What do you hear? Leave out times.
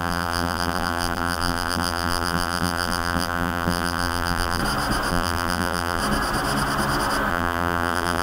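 Felt-tip marker scratching and rubbing on sketchbook paper as a black area is coloured in, in stretches that come and go, over a steady hiss.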